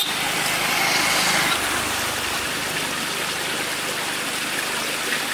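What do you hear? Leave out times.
Water pouring steadily out of pipe outlets into a shallow channel, an even rushing and splashing. A few sharp clicks stand out now and then.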